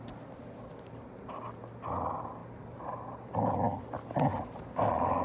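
Young basset hound growling in play: a series of short rough growls, getting louder from about two seconds in.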